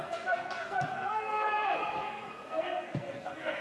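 Football players shouting to each other on the pitch, with a few thuds of the ball being kicked; the loudest thud comes about three seconds in.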